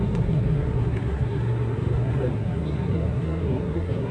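Steady low rumble of an engine running, with a faint constant drone above it.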